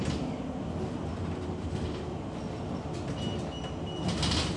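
Steady low running rumble heard from inside a moving city vehicle, with a short high beep in three quick pieces about three and a half seconds in and a brief hiss just before the end.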